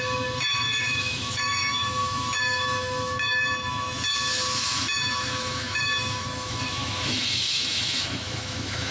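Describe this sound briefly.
Strasburg Rail Road No. 90, a 2-10-0 steam locomotive, hissing as it vents steam.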